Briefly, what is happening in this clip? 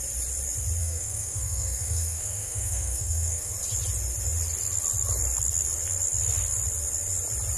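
Steady high-pitched chorus of insects over a low rumble.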